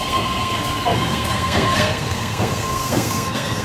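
JR Sagami Line electric commuter train pulling out and running past the platform, with a steady high whine and several short falling squeals.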